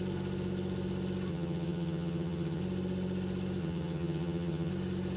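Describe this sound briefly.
John Deere 8330 tractor's six-cylinder diesel engine running steadily as the tractor drives across a field.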